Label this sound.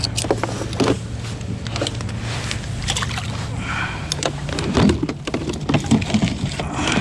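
boat motor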